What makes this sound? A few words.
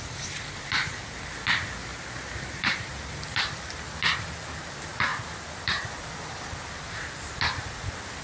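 clicks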